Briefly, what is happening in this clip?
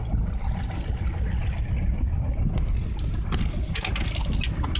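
Steady low rumble of wind buffeting the microphone.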